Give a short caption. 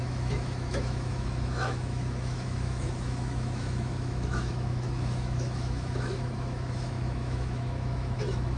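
Liquid-fuel two-burner camp stove burning with a steady low hum.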